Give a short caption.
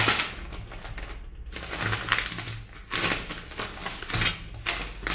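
Plastic food packets crinkling and rustling as they are handled, with irregular taps and knocks of items being set down on a table.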